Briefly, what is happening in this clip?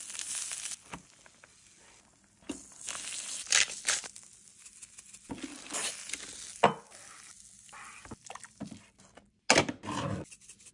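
A string of food-prep handling sounds: thunks, clicks, knocks and scrapes of utensils and food on a wooden board.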